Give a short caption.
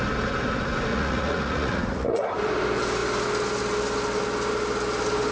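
XSharp tool-sharpening grinder running its automatic sharpening cycle on a punch-press die: the grinding-wheel spindle and coolant spray run steadily.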